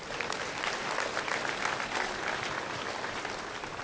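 Congregation applauding: many hands clapping in a steady, even patter.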